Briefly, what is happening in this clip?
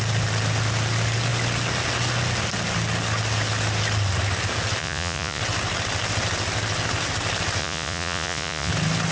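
Rain falling steadily and splashing into a puddle, with a low rumble underneath that rises and falls.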